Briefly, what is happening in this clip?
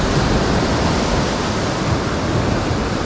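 Ocean swell breaking and washing over a rock shelf: a continuous rushing surf that swells and eases without a break.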